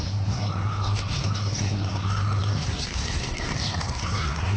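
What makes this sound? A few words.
bird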